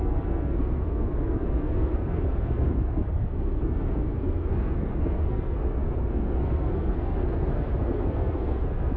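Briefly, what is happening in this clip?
Steady road and wind noise of a car driving, a constant low rumble with no engine revving or other distinct events.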